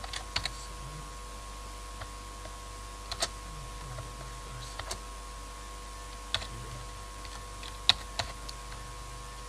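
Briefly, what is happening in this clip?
Computer keyboard typing: scattered key clicks over a steady electrical hum.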